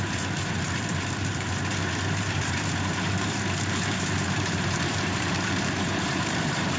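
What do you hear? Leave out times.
Kubota rice combine harvester's diesel engine running steadily as the machine cuts and threshes rice: a constant low drone that holds an even pace throughout.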